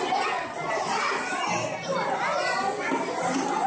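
Many young children chattering and calling out over one another.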